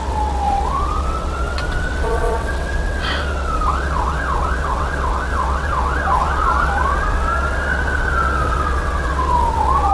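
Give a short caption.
Emergency vehicle siren, first in a fast warbling yelp.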